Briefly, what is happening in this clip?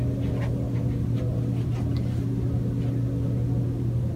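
Steady low room hum with a few faint light taps scattered through it.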